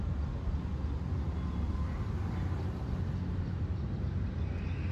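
Steady low rumble of road traffic on the flyover overhead.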